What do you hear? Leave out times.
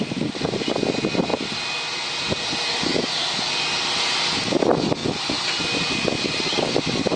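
A parked Airbus A320 running, a steady high whine over a rushing hiss.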